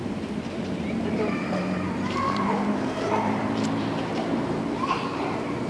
Je suis Charlie, Paris, France - Charlie Hebdo
Des enfants déposent des fleurs sur le mémorial improvisé de l'attentat islamiste contre le journal satirique Charlie Hebdo où 12 personnes furent assassinées le 7 janvier 2015.
March 2015